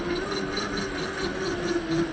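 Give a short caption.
Axial SCX10 II RC crawler's 550 brushed electric motor and gear drivetrain whining at a steady, slightly wavering pitch as it drives, with a light rapid ticking underneath.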